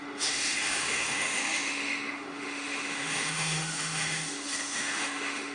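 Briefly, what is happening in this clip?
Wood lathe running with a steady motor hum while a turning tool cuts the face of a spinning oak bowl blank.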